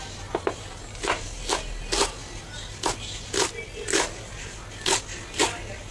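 A large kitchen knife chopping salted mustard green stalks on a cutting board, the blade knocking the board about twice a second in a steady run of short chops, with the loudest chop just over a second in.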